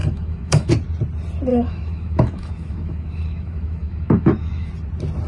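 A handful of irregular clicks and knocks as a Bosch GSR 18V-EC Flexi Click drill is handled and its click-on chuck attachment is taken off, over a low steady hum.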